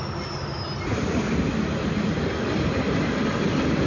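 Running noise of a moving train heard from on board: steady wheel-on-rail rumble that grows louder about a second in.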